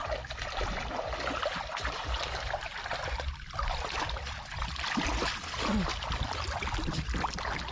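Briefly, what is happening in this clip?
Feet wading through shallow muddy water, a continuous splashing and trickling.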